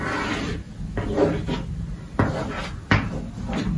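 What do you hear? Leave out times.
Chalk tapping and scratching on a chalkboard as digits are written: several short, irregular taps with soft scraping between them.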